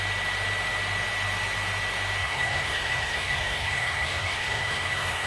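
Dyson Airwrap hair styler blowing steadily on its cool-shot setting: a rush of unheated air with a steady high whine from its motor, used to cool a wrapped curl.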